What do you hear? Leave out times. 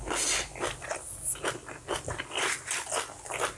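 A person biting and chewing crunchy raw vegetables, cucumber and lettuce among them: a steady run of crisp crunches.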